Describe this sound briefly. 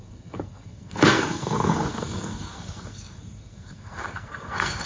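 Rubber balloons being handled and squeezed while glitter and sequin confetti pour out of them onto slime in a glass bowl.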